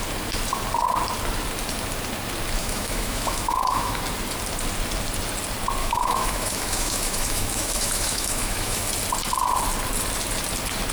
Lithuania, at the lake Paliminas